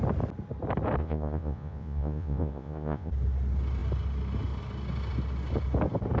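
Gusty wind buffeting the microphone on the deck of a moving river ferry, over a low rumble. A steadier low hum, likely the ferry's engine, runs under it in the second half.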